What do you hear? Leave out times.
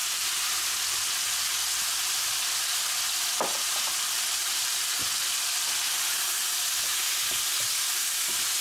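Chicken strips sizzling in hot oil in a wok, a steady frying hiss, with occasional light knocks as a wooden spatula stirs them in the pan.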